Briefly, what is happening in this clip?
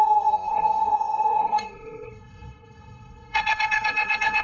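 Telephone signalling tones from a SIP intercom test: a few clicks of buttons being pressed, two short beeps.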